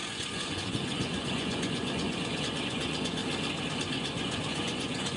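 Windsor carrier's Ford flathead V8 engine idling steadily.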